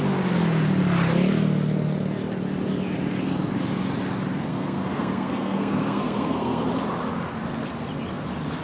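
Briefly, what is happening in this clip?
Road traffic passing close by.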